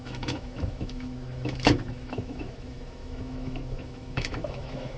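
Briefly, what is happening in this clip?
A few faint sharp clicks and taps from a plastic peel-and-stick mosaic tile sheet being handled and pressed onto a wall.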